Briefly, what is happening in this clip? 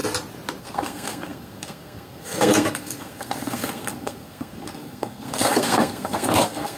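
Unboxing noises: a cardboard knife box handled and opened, with scattered taps, scrapes and rustles.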